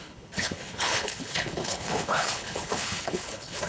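Cardboard shipping box flaps being pulled open, with a run of short rustles and scrapes of cardboard rubbing on cardboard starting about half a second in.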